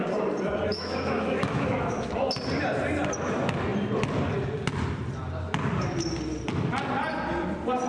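Indoor basketball game: a basketball bouncing on a gym floor, with sharp short sneaker squeaks and players' voices calling out in an echoing hall.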